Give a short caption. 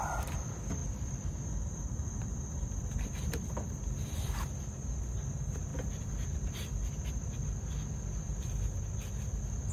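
Insects singing in a steady high, even tone, over a low rumble.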